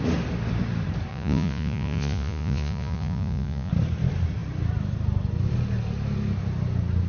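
BMW GS adventure motorcycle engine running at low speed under a stunt rider's throttle, with short revs; sharper bursts come about one and three and a half seconds in.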